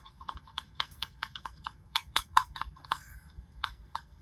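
A mixing tool stirring glue-stick slime with Tide activator in a bowl, tapping and scraping against the bowl in a quick, irregular run of small clicks.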